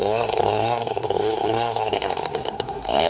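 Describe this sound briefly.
Two-stroke gas string trimmer with a homemade straight-pipe exhaust, running loud and being revved up and down over and over as it clears snow.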